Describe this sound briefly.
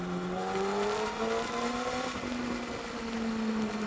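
Yamaha R6 (RJ11) 600 cc inline-four engine running through an SC-Project aftermarket exhaust while being ridden at moderate revs. Its note rises and falls gently with the throttle.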